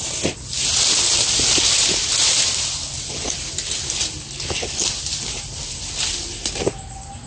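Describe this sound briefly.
Leaves and branches rustling, with scattered small clicks and snaps and a few faint bird chirps.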